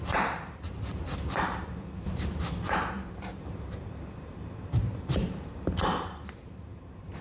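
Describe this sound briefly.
Broad kitchen knife slicing a raw sweet potato into thin rounds on a wooden cutting board.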